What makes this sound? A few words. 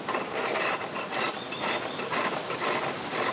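pole lathe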